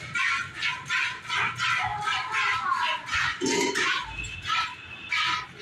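Hand-milking a cow: jets of milk squirting into a metal bucket, a rhythmic hissing splash about two to three times a second as the hands alternate. A brief lower sound comes a little past halfway.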